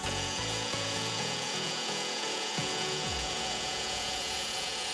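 Fabris cold saw's circular blade cutting steel bar under coolant, a steady continuous cutting sound that stops suddenly near the end.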